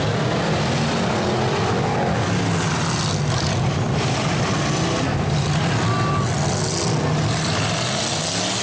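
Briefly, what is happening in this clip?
Several demolition derby cars' engines running and revving hard, pitch rising and falling.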